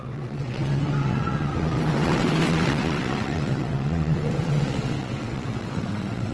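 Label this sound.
roller coaster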